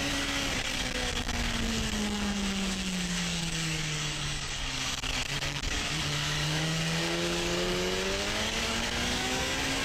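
BMW S1000RR inline-four engine heard from an onboard camera over heavy wind noise. The engine note falls smoothly over the first half as the bike slows into a corner, then climbs steadily as it accelerates out.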